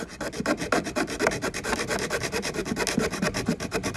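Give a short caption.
A bare hacksaw blade, held in the hand, sawing through a plastic pivot arm with rapid, even back-and-forth strokes.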